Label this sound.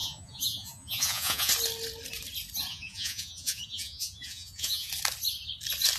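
quail chick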